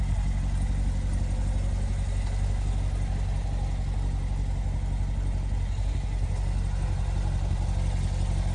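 Chevrolet Corvette C7's V8 engine idling steadily, with no revving.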